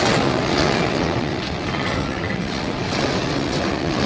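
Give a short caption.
Freight wagons (covered hoppers and boxcars) rolling past close by: a steady rumble of steel wheels on rail with clacking over rail joints, and brief high-pitched wheel squeals a few times.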